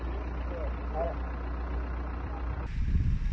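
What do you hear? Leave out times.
Outdoor street noise at a crash scene: a steady low hum of vehicles with faint voices.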